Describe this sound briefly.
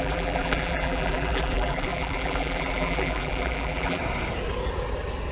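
Handheld propane torch hissing steadily as its flame is held to kindling in a small wood stove.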